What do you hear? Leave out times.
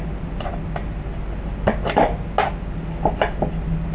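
A kitten pawing at and bumping into a cut-open paper milk carton.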